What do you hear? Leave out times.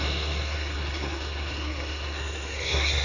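Flex FX3331 24V cordless gear-driven orbital polisher running against car paint.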